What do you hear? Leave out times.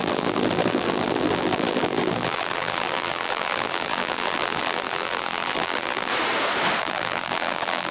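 Steady outdoor rushing noise.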